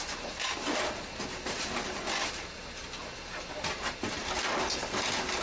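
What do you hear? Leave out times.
Plastic automatic egg turner and its trays being lifted, shifted and set down into an incubator base: scattered light knocks, scrapes and rustles.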